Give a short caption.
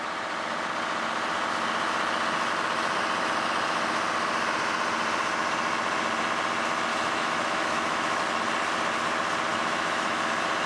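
Steady hum of a stationary diesel-hauled passenger train, its diesel engine idling.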